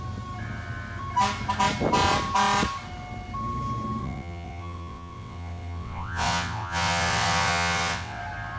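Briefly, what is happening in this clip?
Emergency vehicle sirens wailing up and down.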